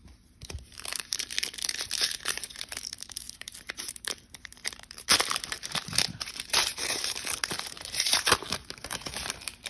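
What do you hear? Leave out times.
Foil wrapper of a trading card pack being torn open and crinkled.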